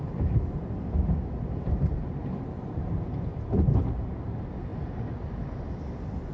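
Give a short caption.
Low, steady road and engine noise of a car driving at speed, heard from inside the cabin.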